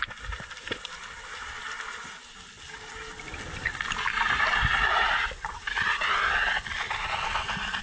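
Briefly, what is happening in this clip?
Water gurgling and bubbling, heard underwater, uneven in level.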